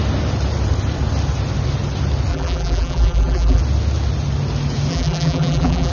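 Steady outdoor rushing noise with a strong low rumble. A few short, faint tones come in near the end.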